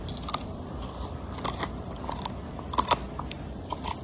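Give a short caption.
Husky chewing crunchy food.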